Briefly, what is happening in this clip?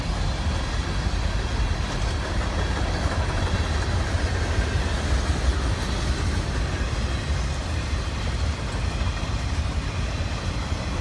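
Freight cars of a long freight train, boxcars and hoppers, rolling steadily past close by: the steady sound of steel wheels running on the rails.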